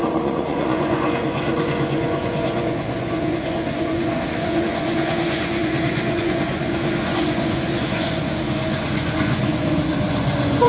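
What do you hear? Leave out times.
Twin ALCO WDM3D diesel locomotives chugging as they approach with a passenger train, their engine drone sliding down in pitch as they near.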